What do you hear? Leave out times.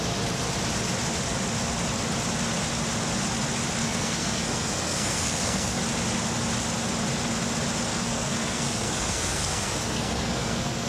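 John Deere 3350 tractor and its trailed Zmaj 222 corn picker running steadily while picking corn, engine and picker machinery loud and close.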